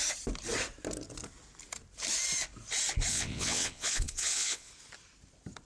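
Cordless drill driving a screw into timber in a series of short bursts, with a few knocks among them; it stops about four and a half seconds in.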